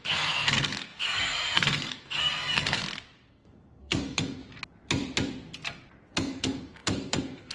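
Cordless impact wrench tightening the nuts that hold a 25 mm wheel spacer to a Mazda MX-5's wheel hub, run in four bursts of about a second each with a whining motor note. After a short pause comes a series of sharp clicks and knocks.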